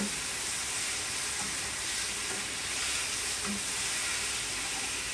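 Squid pieces stir-frying in hot oil with crushed garlic and black pepper: a steady sizzle, with a spatula stirring and scraping around the frying pan.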